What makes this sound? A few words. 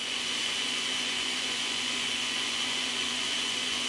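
blender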